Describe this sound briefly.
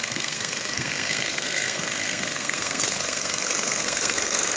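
Outdoor street noise.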